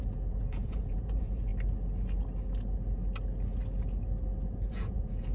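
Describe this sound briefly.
A man chewing a mouthful of burrito, with scattered small mouth clicks, over a steady low hum inside the car.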